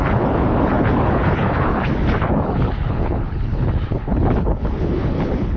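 Loud wind buffeting the microphone of a camera on a moving bicycle, a dense rushing noise that gusts unevenly.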